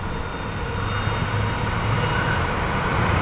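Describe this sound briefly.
Melbourne suburban electric train passing close by.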